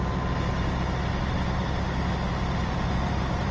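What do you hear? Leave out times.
Large diesel engines of silage-packing tractors and a silage truck running steadily under load.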